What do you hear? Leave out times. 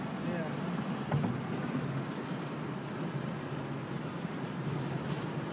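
Road and engine noise inside a moving car's cabin.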